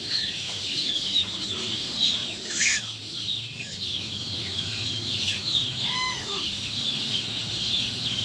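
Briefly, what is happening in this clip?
A dense chorus of small birds chirping and peeping without a break.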